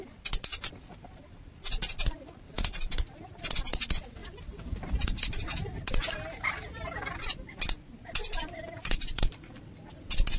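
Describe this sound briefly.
Claw hammer tapping a small steel chisel into a piece of wood on a wooden stump.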